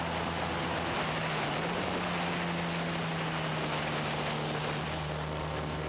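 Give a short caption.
Motorcycle engine at high revs from an onboard camera, rising in pitch under acceleration and dropping in steps at gear changes and when the rider eases off for corners. Heavy wind rush over the microphone.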